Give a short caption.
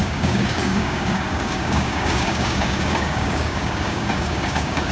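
A Pakistan Railways HBU-20 diesel-electric locomotive runs past with a steady low engine hum. Behind it, the passenger coaches' wheels clack over the rail joints.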